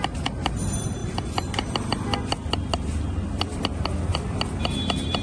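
Knife cutting a cucumber into slices on a wooden board, a quick even run of sharp taps about five a second with a short break about halfway through.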